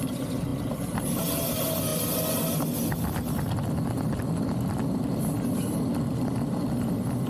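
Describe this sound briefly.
Steady wind rush on the microphone and tyre noise from a road bike riding along a street.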